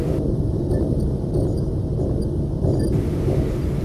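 Steady low rumble of background noise, with no distinct clicks or events.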